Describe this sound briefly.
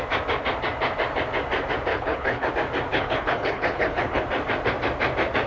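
Norfolk & Western M-class 4-8-0 steam locomotive working a train.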